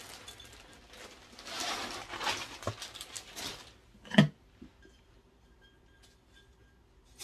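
Loose potting mix rustling and pattering as it is scooped and poured, then a single sharp knock about four and a half seconds in, followed by a few faint clicks.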